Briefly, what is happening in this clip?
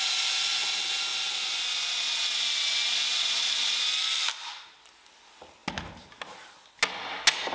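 Electric drill boring into a laminated ash-and-walnut bow riser.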